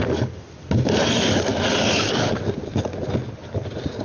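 Handling noise: a knock about a second in, then rubbing and scraping against the device close to the microphone for about a second and a half, with a few light clicks after.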